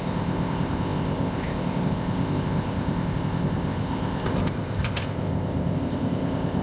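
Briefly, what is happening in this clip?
Diesel engine of heavy equipment running steadily.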